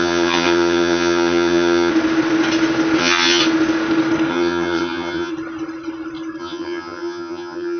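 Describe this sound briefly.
Salmon steaks sizzling as they fry in their own fat in a nonstick wok.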